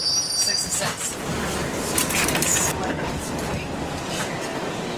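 R68 subway train running out of a station. A high wheel squeal stops about a second in, and the loud rumble and clatter of the wheels and car grows as the train picks up speed.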